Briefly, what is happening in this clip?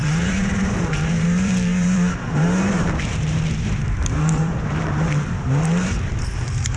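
Youth racing snowmobile's engine running hard at high revs.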